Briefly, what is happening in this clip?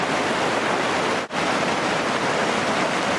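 Rushing water of Cattaraugus Creek and its South Branch, fast and muddy, running over shallow riffles and rapids at their confluence.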